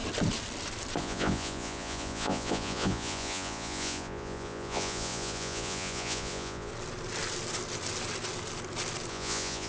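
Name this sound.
knife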